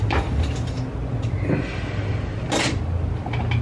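A few faint knocks and handling sounds, with one short louder bump or swish about two and three-quarter seconds in, over a low steady hum in a small tiled bathroom.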